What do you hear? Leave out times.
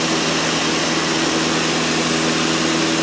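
Piston engine and propeller of a 1960s four-seat light airplane running steadily in flight, heard from inside the cabin as a loud drone mixed with rushing airflow.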